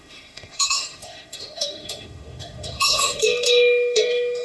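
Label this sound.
cowbell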